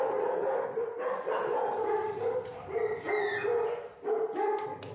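Many shelter dogs barking and yelping over one another, an unbroken din of overlapping barks.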